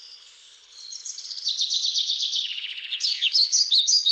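Songbird singing: a rapid trill that swells about a second in, then a run of quick, louder chirps near the end.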